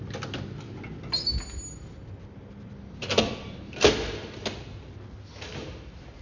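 A door opening with a brief high squeak, then a few heavy thuds of footsteps into a stairwell, the loudest about four seconds in.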